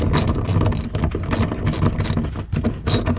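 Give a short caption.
Socket ratchet clicking in quick runs as a 14 mm seat belt mount bolt is backed out of the floor.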